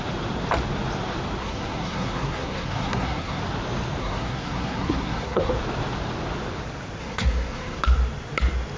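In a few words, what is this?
knocking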